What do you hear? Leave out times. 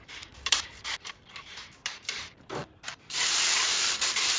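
Scattered clicks and knocks of a tool on a GM 6-litre LS V8 engine block.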